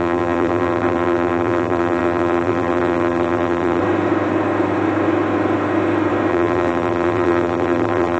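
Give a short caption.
Steady running hum and whir of a 1958 LGP-30 vacuum-tube computer with drum memory warming up.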